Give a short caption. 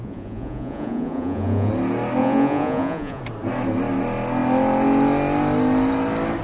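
An engine revving up, its pitch climbing in stages with short breaks between, like a vehicle accelerating through the gears.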